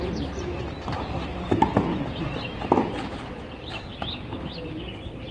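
Tennis ball struck by rackets and bouncing during a rally on a clay court: a few sharp pops, the loudest two about a second apart near the middle, with softer ones later.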